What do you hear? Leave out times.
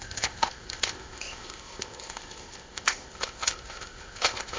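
Hard plastic pieces of a Dayan 16-axis twisty puzzle clicking and snapping as they are prised apart with a small metal screwdriver. The sharp clicks come irregularly.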